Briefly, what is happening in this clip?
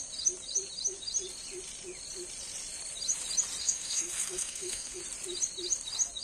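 Wild birds calling over a steady high insect hum.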